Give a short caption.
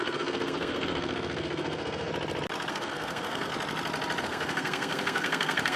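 Two-wheel walking tractors' single-cylinder diesel engines chugging under load as they haul trailers of rice sacks through deep mud.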